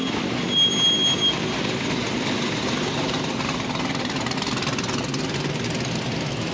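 Modified cars' engines running at low revs as the cars roll slowly past one after another, a loud steady low rumble. A brief high-pitched tone sounds for under a second about half a second in.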